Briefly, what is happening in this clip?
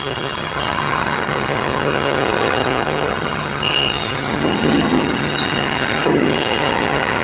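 Busy city road traffic: a steady rumble of passing cars and motorbikes, with vehicle horns honking several times.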